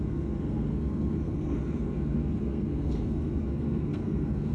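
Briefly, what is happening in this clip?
Steady low cabin rumble inside a Boeing 737-700 parked at the gate before pushback.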